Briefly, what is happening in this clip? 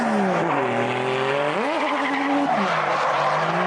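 Toyota JZX100 drift car sliding round the course, its engine revving up and falling back over and over, with tyres squealing on the asphalt.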